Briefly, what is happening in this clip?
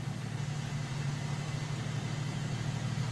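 Vehicle engine idling steadily, a low even hum heard from inside the vehicle's cabin.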